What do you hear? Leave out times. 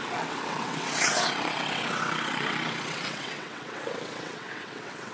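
Road traffic passing close by: motorcycle and car engines with tyre noise on the road surface.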